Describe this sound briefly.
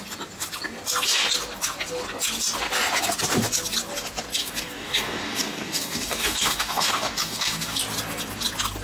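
Close-miked chewing and wet mouth sounds of someone eating, with frequent sharp smacks and clicks.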